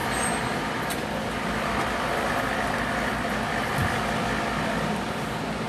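Steady low machine hum with a hiss over it, with a single soft knock about three and a half seconds in.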